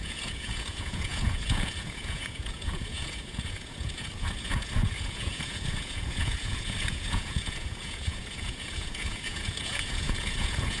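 Mountain bike riding down a muddy dirt trail: wind rumbling on the microphone, with the bike's knocks and rattles over the bumps and a heavier thump near the end.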